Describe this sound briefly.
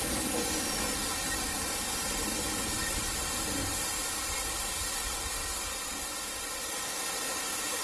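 Narrow-gauge steam locomotives standing in steam, hissing steadily throughout.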